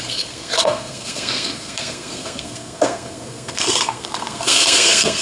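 Eggplant being sliced on a mandoline: a few sharp clicks of the slicer and its hand guard, then a short, soft scraping swish near the end as the eggplant is pushed across the blade.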